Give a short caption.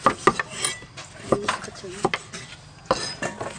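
Cleavers chopping tomatoes on a wooden chopping block: irregular sharp knocks of the blades striking the wood.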